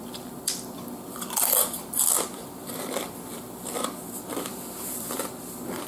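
Ruffles ridged potato chip crunched between the teeth: two loud crunching bites about one and a half seconds in, then softer chewing crunches about every half second.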